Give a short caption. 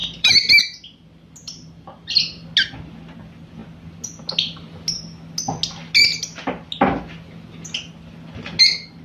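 Lovebirds chirping and squawking in short, sharp, high-pitched calls, coming in irregular bursts, some much louder than others.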